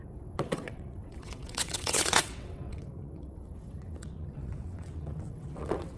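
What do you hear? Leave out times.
Cardboard box being opened by hand.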